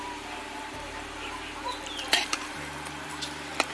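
A serving spoon clinking against a stainless-steel thali as vegetable sabji is spooned into one of its bowls: a couple of sharp clinks about halfway through and another near the end, over a low steady hum.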